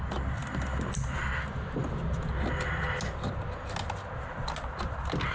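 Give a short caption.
Plastic door wiring connectors and trim being handled and plugged back in: a scatter of sharp clicks, taps and rattles over a steady low hum.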